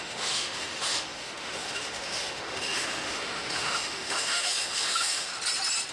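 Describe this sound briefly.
Freight train's open coal wagons rolling past close by, a continuous dense metallic clatter and clicking from the wheels and running gear on the rails.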